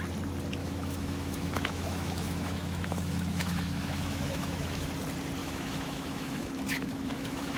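Motorboat engine droning steadily on the lake, with a few light clicks of stones underfoot.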